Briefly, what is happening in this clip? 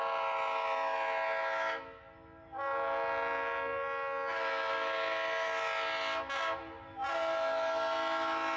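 Leslie RS3L three-chime locomotive air horn sounding two long blasts, a brief short one and a final long blast, the grade-crossing signal of an approaching train.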